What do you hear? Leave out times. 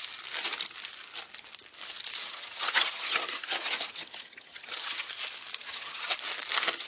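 Trading-card pack wrappers crinkling and tearing as packs are ripped open and the cards handled: a continuous run of irregular rustles and crackles.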